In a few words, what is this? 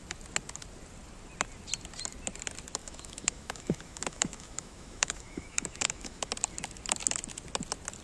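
clicks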